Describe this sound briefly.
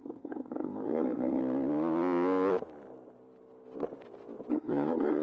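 Sherco enduro dirt bike engine heard from on the bike: a few short throttle blips.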